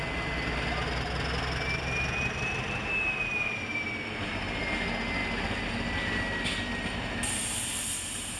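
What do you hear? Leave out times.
CP 1400-class English Electric diesel locomotive running as it approaches.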